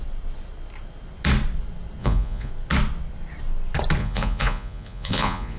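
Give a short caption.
Typing on a computer keyboard: irregular keystrokes with pauses, and now and then a louder key strike.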